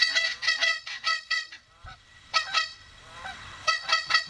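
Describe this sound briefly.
A flock of geese honking in flight: rapid volleys of overlapping honks from several birds, broken by short pauses.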